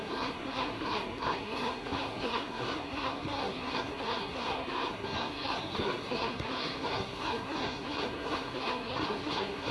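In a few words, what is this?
rubbing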